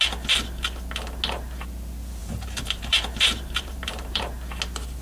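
Irregular light clicks and taps of a snowmobile track stud and its fittings being handled and worked loose by hand on the rubber track.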